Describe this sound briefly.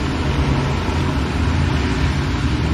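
Car engine and tyre noise heard from inside the cabin on a wet road: a low rumble with a hiss of spray.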